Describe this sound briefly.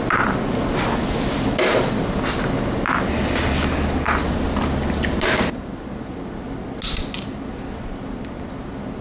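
Scattered sharp clicks and light clinks of small hard parts, keyboard switches, LEDs and metal tweezers, being handled and set down on a desk.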